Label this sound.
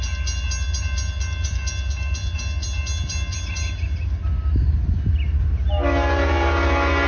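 crossing bell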